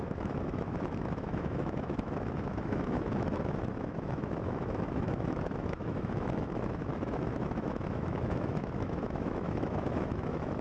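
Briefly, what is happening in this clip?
Wind buffeting the microphone of a camera mounted on the outside of a moving car, mixed with the car's road and tyre noise: a loud, steady rumble with no let-up.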